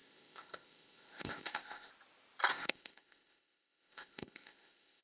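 Short mechanical clicks and rattles from hands working on a Honda 8 hp outboard motor during a compression test, ending in one sharp loud click about two and a half seconds in. A few fainter clicks follow about a second later.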